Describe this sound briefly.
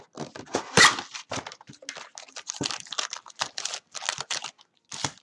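Plastic wrapping and cardboard of a trading card box being torn open and handled. Crinkling and tearing come in irregular bursts, with many sharp cracks and clicks.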